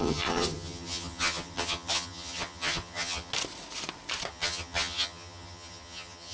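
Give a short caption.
A deck of tarot cards being shuffled by hand: a quick run of crisp card flicks.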